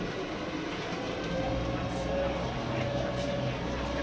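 Glass-bottom tour boat's motor running with a steady hum, which grows fuller and a little louder about one and a half seconds in.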